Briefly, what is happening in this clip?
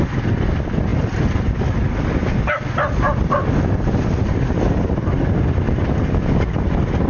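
Wind rumbling on the microphone.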